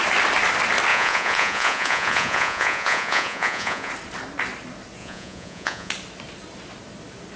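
Audience applauding, fading out about four and a half seconds in, followed by a few scattered sharp clicks and then quiet room tone.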